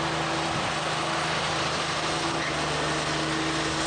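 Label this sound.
snow sweeper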